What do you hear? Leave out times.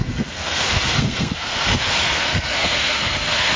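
Union Pacific 844, a 4-8-4 Northern steam locomotive, getting under way: a few irregular exhaust beats.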